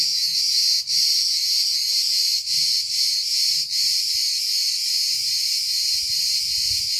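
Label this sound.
cicadas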